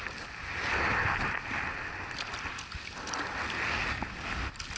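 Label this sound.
fish splashing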